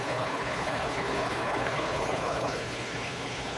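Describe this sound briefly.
Laser cutter exhaust fan running steadily: an even rush of air with a faint hum.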